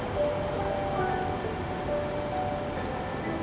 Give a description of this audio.
Gare de Lille Flandres - Département du Nord, Ambiance intérieure, ZOOM H3VR